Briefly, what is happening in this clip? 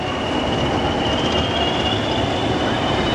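Pair of English Electric Class 20 diesel-electric locomotives hauling a train away from a station, heard from a coach window behind them.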